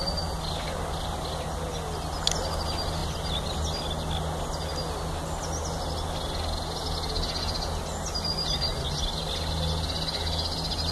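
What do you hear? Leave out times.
Reed warblers singing in a reedbed: a long run of short, high, chattering notes over a steady low hum.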